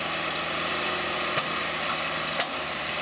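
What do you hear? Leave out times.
Backhoe's diesel engine running under load with a high whine as it hauls a pickup truck up a bank on a chain.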